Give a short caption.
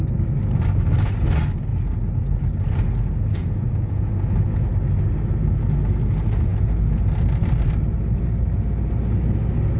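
Car driving along a town street, heard from inside the cabin: a steady low rumble of engine and tyres on the road, with a few brief ticks or rattles.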